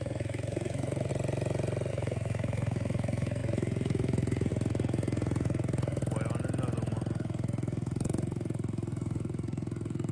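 Pocket bike's small gas engine running steadily as the bike is ridden slowly off, its sound a little louder around the middle.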